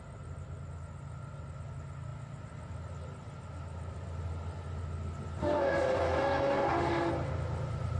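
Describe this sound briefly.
Florida East Coast Railway freight train approaching and passing, its diesel locomotives' low rumble building steadily. The locomotive's air horn sounds the grade-crossing signal.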